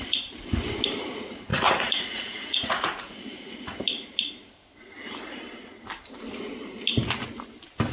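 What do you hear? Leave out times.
Footsteps crunching over grit and debris on a littered floor, irregular steps with sharp cracks and crackles and short pauses between them.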